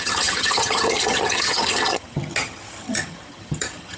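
Water pouring from a plastic bottle into a plastic blender jar, stopping suddenly about two seconds in. After it come a few short, sharp knocks.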